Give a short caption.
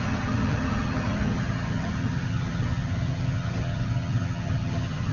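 Tour boat's engine running steadily under way, with a steady low hum.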